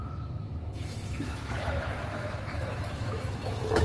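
Water poured in a steady stream into an aluminium pressure cooker over soaked white peas, starting about a second in. A short knock near the end.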